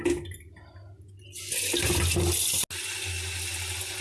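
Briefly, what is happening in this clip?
A few sharp metal clanks as a stainless electric kettle is handled in a stainless steel sink.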